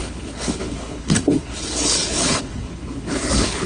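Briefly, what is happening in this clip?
A cardboard shipping box being handled and opened: its flaps rustle and scrape against each other.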